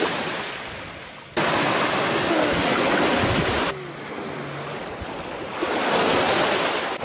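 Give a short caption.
Ocean surf washing on a beach, with wind on the microphone, rising and falling in several surges.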